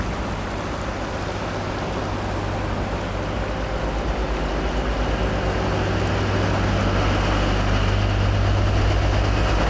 castrop-rauxel-henrichenburg - schiff auf dem rhein-herne-kanal
schiff auf dem rhein-herne-kanal
Castrop-Rauxel, Germany, December 2009